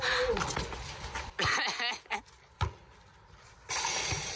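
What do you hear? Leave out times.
A basketball knocking against the hoop and bouncing on an asphalt court, a handful of sharp knocks.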